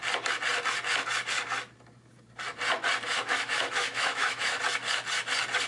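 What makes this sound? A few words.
sharpening hone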